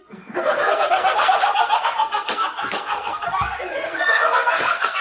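People laughing loudly and hard, with a few sharp smacks about halfway through.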